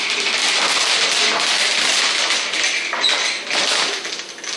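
Wooden push-along toy rolling across a tile floor, clattering in a quick, uneven run of taps and clicks that grows fainter over the last second or so as it moves away.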